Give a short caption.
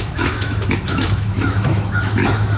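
A pig grunting in short, repeated grunts, with scattered sharp knocks and a steady low hum underneath.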